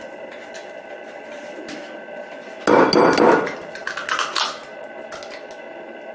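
Kitchen dishes and cutlery clattering: a quick run of clinks and knocks about two and a half seconds in, lasting under two seconds, over a faint steady hum.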